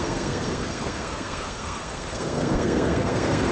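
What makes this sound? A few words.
ocean surf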